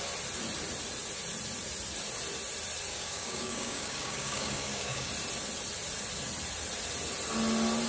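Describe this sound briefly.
Five-axis CNC drilling machine running over an aircraft wing skin panel: a steady mechanical hiss.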